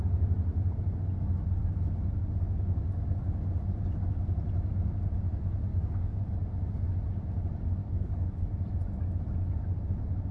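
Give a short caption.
KiHa 48 diesel railcar's engine heard from on board: a steady low idle.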